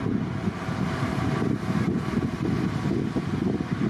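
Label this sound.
wind noise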